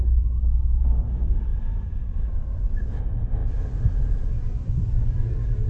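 Steady low rumble with a faint hiss over it: the soundtrack of dark police body-cam footage in a horror fan film.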